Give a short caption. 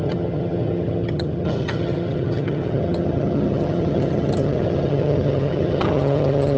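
A 2009 Ford Mustang GT's 4.6-litre SOHC V8 idling steadily.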